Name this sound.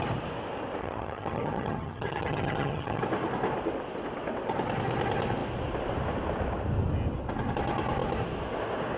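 machine gun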